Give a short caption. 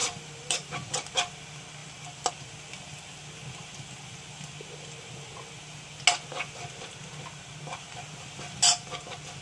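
Minced garlic sizzling softly in olive oil in a metal wok, frying toward golden brown. Over it a metal ladle stirs, scraping and clinking against the wok in irregular strokes, with a few louder knocks.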